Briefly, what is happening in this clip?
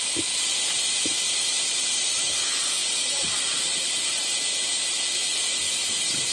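A chorus of summer cicadas keeps up a steady, high droning hiss.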